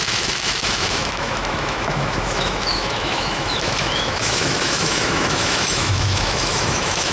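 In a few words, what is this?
sizzling steak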